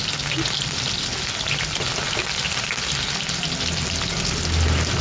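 Hot oil sizzling and crackling steadily in a black wok as small pieces fry in it, with a metal spatula stirring through.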